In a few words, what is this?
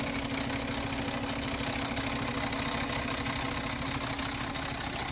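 truck engine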